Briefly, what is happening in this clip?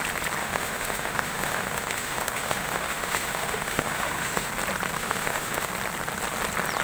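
Muddy rainwater runoff flowing down a street after rain: a steady splashing hiss scattered with small ticks.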